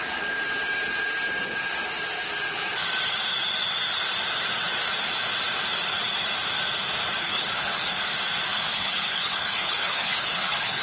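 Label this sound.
jet engine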